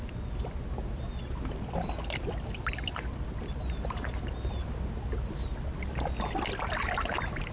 Asker, Norway, on a shore pebbles